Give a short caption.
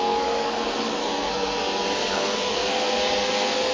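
An S-Bahn train running, heard from the driver's cab.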